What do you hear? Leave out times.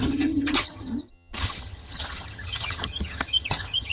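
Birds calling.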